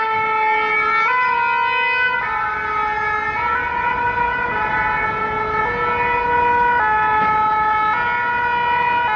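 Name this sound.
siren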